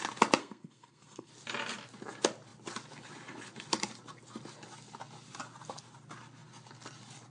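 Packing tape torn and peeled off a small cardboard box and the flaps pulled open: rustling and crinkling with a few sharp snaps in the first half, quieter handling of the cardboard after.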